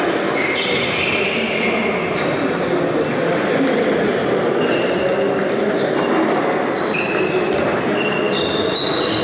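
Table tennis rally in a reverberant sports hall: the plastic ball knocking on bats and table, with many short high pings. Steady crowd chatter from other tables runs underneath, and there is one sharp loud hit near the end.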